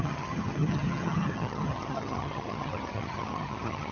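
Floodwater rushing down a street in a fast, muddy torrent: a steady rush of water.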